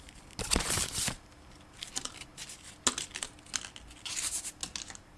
Paper being shuffled around, pencils being rolled on a table, and misc. office equipment being handled on a table. Useful for cropping out one or two sounds for your projects. I created this as foley for a stop-motion film project. I'll also upload a few individual sounds cut from this roll.